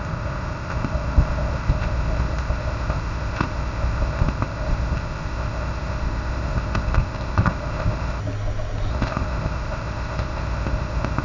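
Computer mouse clicking and being handled, with scattered faint clicks and two much louder sharp clicks close together a little past halfway, over a low steady hum.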